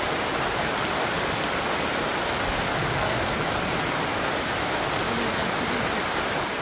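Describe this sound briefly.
Heavy rain falling steadily, heard from inside a tent as an even hiss.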